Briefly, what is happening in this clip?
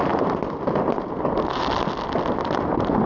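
Many New Year fireworks salvos going off across a city at once: a dense, unbroken run of cracks and bangs with no pause.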